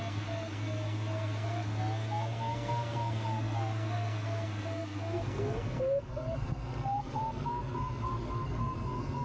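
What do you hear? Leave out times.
Glider variometer beeping, its pitch rising and falling as the climb rate changes in lift.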